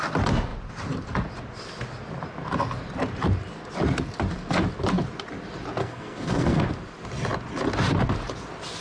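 Rubber floor mat of a Club Car Precedent golf cart being peeled up and dragged out by hand: irregular scraping and rubbing of rubber against the floor and plastic trim, with a few louder knocks and thumps.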